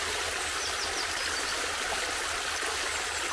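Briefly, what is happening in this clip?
Small muddy stream of snowmelt running over gravel and spilling down a low step in its bed: a steady splashing flow.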